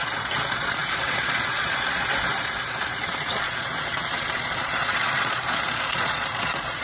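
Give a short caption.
Shrimp and green beans sizzling in a garlic sauce in a frying pan, stirred with a metal spoon that scrapes and clinks against the pan.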